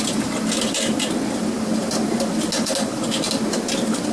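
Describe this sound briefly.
Cats and kittens playing.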